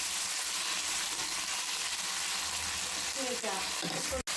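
Raw boneless chicken pieces sizzling steadily in hot oil in a nonstick wok as they start to fry, stirred with a silicone spatula. The sound cuts out for an instant near the end.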